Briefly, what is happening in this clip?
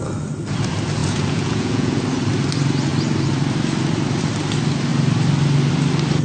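A motor vehicle's engine running steadily as a low hum outdoors.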